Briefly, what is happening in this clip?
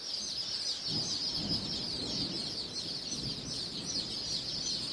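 A large flock of day-old chicks peeping without pause, a dense chorus of many overlapping short, high, falling peeps.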